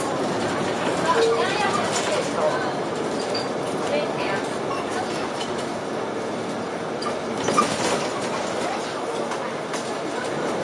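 Inside a King Long KLQ6116G city bus on the move: steady engine and road noise with cabin rattles, and indistinct passenger voices. A sharp knock sounds a little past the middle.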